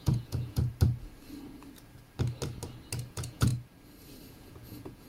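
Light, irregular clicks and taps of small glued styrene plastic card strips being handled against a cutting mat, about a dozen in quick succession, stopping about three and a half seconds in.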